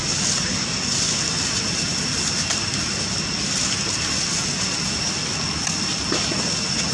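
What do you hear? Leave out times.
Steady outdoor background drone: a low rumble under a thin, steady high-pitched hum.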